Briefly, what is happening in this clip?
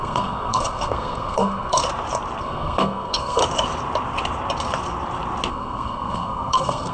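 A metal spoon stirring and tossing seasoned pig tail pieces in a stainless steel mixing bowl.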